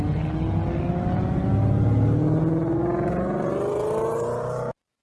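Car engine accelerating, its pitch climbing steadily in one long pull, then cutting off suddenly near the end.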